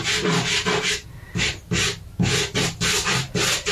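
Pastel stick rubbed across textured pastel paper in quick, short scratchy strokes, about three to four a second, with a couple of brief pauses.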